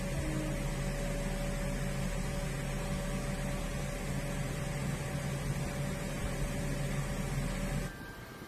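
Steady machine hum with a low drone and a faint high whine, heard inside an enclosed, moving ride cabin high above the park. It cuts off abruptly about eight seconds in, giving way to quieter, windy open-air noise.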